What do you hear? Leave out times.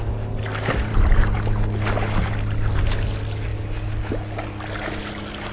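A boat motor humming steadily, with scattered knocks and splashing as a hooked redfish is fought to the side of the boat.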